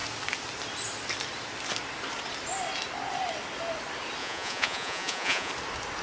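Outdoor birdsong over a steady hiss: a bird gives four short low arched calls a little over two seconds in, with a couple of brief high chirps and a few faint clicks.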